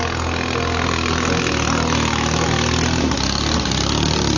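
Flat racing boat's engine running hard as the boat speeds by on the water, growing louder as it closes in, with hissing spray from the hull joining in for the last second or two.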